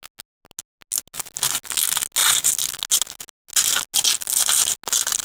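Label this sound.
foil wrapper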